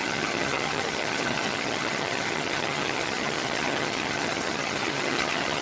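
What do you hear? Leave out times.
Steady rain falling on the broad leaves of banana plants: an even, unbroken hiss of drops.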